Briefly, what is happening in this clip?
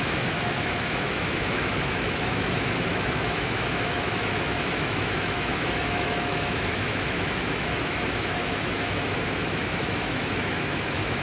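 Car wash equipment running: a steady, even rushing noise with no breaks.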